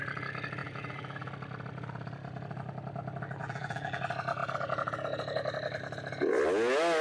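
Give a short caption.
Tuned MBK Booster scooter's 70cc Minarelli two-stroke engine running with the rear wheel spinning free on a paddock stand, at fairly steady revs.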